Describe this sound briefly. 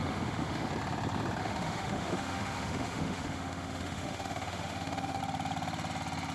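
Kirloskar power tiller's single-cylinder diesel engine running steadily under load as its rotary tines puddle a flooded paddy field.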